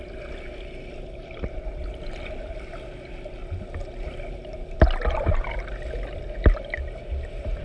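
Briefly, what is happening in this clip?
Water splashing and sloshing from a swimmer's freestyle arm strokes and kicks, picked up at water level in a pool, with a steady hum underneath.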